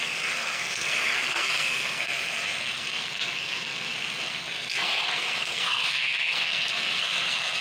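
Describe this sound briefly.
Boiled taro leaves sizzling in hot oil in a kadai while a metal spatula stirs them. The sizzle swells and fades with the stirring, and the spatula knocks sharply against the pan a couple of times.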